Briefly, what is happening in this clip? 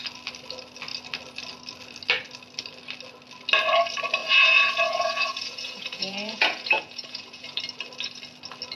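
A utensil stirring and scraping around a pot of hot oil, with the oil crackling and sizzling in many small clicks.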